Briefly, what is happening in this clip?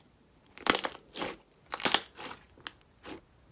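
Hands pressing and kneading a thick slime, with eyeshadow and glitter mixed in, against a countertop.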